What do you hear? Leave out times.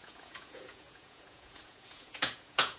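A handful of sharp clicks and taps.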